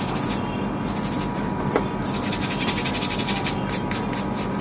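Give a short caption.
Hands and small tools working on a phone circuit board at a repair bench: several irregular stretches of hissing, scratching noise.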